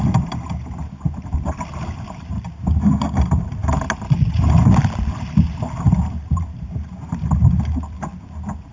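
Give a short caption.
Seawater splashing and sloshing around a plastic sit-on-top fishing kayak as a paddler in the water hauls himself back aboard, with scattered knocks against the hull.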